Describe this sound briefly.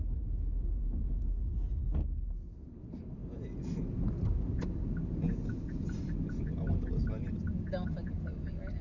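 Steady low road and engine rumble inside a moving car's cabin.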